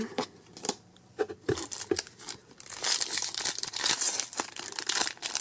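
Foil Pokémon booster-pack wrapper crinkling and tearing open. A few light clicks come first, and the crinkling is densest in the second half.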